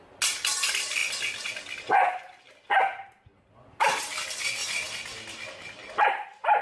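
Alaskan Malamute puppy giving four short, sharp barks in two pairs, between two longer stretches of harsh rasping noise.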